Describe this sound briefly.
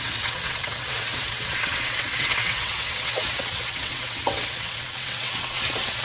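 Sliced beef sizzling in a hot oiled metal wok with garlic, stirred with a wooden spatula that knocks on the pan a few times.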